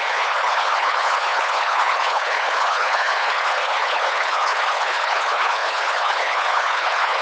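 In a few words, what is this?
stream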